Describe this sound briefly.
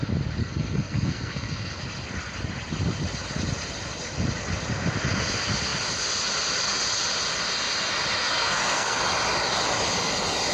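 Bulleid Battle of Britain class three-cylinder steam locomotive 34052 Lord Dowding approaching with its train, the rush of the locomotive and train growing louder throughout.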